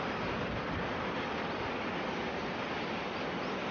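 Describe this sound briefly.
Freight train led by two electric locomotives with loaded covered hopper wagons, approaching on a curve.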